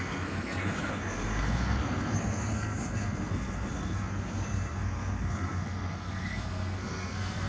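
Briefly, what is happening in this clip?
Heavy diesel earthmoving machinery running steadily at work, most likely a bulldozer's engine under load.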